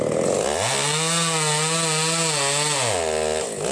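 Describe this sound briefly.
Husqvarna two-stroke chainsaw bucking logs, its engine pitch sagging under load in each cut and rising again at full throttle as the chain comes free, over and over.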